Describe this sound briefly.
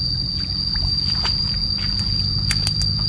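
Shallow muddy water splashing and sloshing in irregular bursts as a person wades through it and gropes in it by hand. A steady high-pitched whine and a low hum run underneath.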